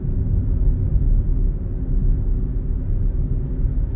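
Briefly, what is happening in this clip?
Car driving on a town street: a steady low rumble of engine and tyre noise.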